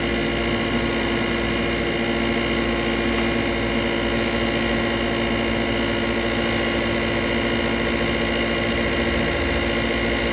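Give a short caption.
Steady machine hum with several fixed pitches over a low rumble, unchanging throughout, as from an appliance motor running.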